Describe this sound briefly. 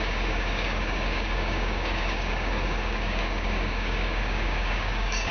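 Rear-mounted diesel engine of an intercity bus idling steadily.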